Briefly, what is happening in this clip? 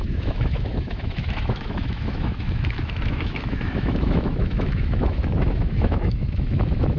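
Wind buffeting the microphone of a body-mounted action camera on a mountain bike at speed, under a constant clatter of knocks as the tyres run over loose rock and gravel and the bike rattles.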